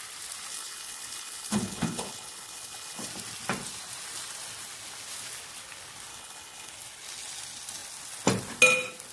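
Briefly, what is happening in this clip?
Crepe batter sizzling in a hot oiled frying pan.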